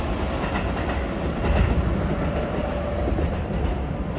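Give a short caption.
Hokuso Railway electric commuter train running past at speed.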